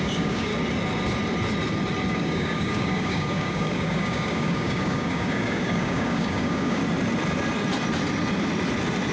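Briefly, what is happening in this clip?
Freight wagons rolling past at speed: a steady rumble of steel wheels on rail, with clickety-clack over the rail joints and a faint high ringing note at times.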